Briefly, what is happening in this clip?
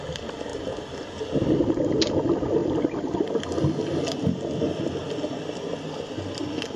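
Underwater water sound, gurgling and bubbling with many small clicks.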